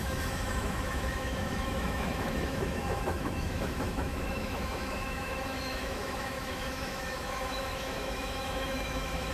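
CP Rail freight train of covered hopper cars rolling steadily past, a loud continuous rumble of wheels on rails with several steady high tones over it.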